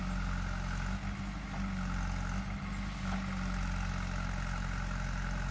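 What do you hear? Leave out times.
Diesel engine of a backhoe loader running steadily, its note swelling and easing in stretches as the arm works, with a few faint knocks.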